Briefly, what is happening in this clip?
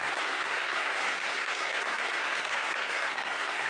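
Audience applauding in a hall, a steady patter of many hands clapping.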